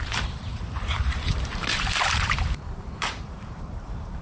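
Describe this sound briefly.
Spade work backfilling a water-filled trench.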